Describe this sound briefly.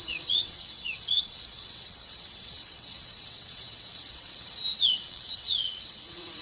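Grassland insect soundscape: a steady high cricket trill throughout, with scattered short high chirps and two flies buzzing past.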